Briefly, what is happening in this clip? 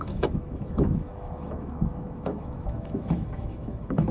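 Choppy lake water slapping against a small fishing boat's hull, with wind on the microphone, giving a low rumble and irregular knocks over a faint steady hum.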